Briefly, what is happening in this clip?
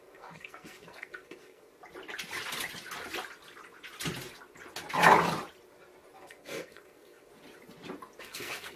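A dog splashing in shallow bath water, pawing and snapping at it, in irregular splashes.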